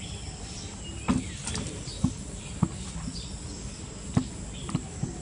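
Outdoor ambience of steady high-pitched insect buzzing with faint bird chirps, broken by scattered light knocks and taps.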